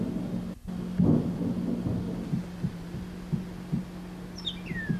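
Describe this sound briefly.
Low rumbling thumps over a steady hum.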